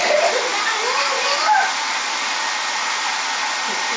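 Handheld hair dryer blowing steadily, with faint voices under it for the first couple of seconds.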